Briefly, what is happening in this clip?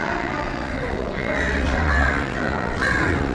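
Crows cawing, about six calls in a row.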